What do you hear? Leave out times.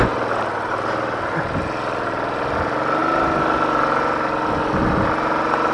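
Royal Enfield motorcycle's single-cylinder engine running under load as the bike climbs a rough, slippery track, with a few dull thumps from the bike jolting over rocks.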